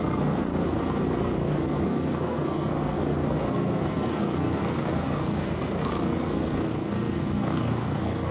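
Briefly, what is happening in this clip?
Air ambulance helicopter hovering low, its rotor beating in a fast, steady chop over a constant engine hum.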